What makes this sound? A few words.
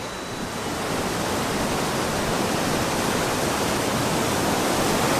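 river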